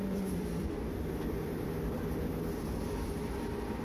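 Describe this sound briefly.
A turbocharged Mazda MX-5's engine heard from inside the cabin while driving on track.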